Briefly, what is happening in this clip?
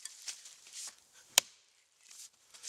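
Axe chopping into an oak's roots at ground level.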